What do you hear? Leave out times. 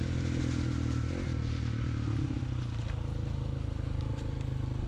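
Dirt bike engine running under load as it is ridden along a rough woodland trail, revs rising and falling over and over. Short knocks from the bike hitting bumps in the trail come through several times.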